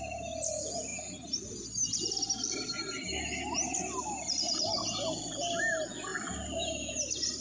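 Yellow-footed green pigeon calling in whistled, gliding notes, the whistle-like call males give in courtship. Higher, rapid chirping runs over it throughout.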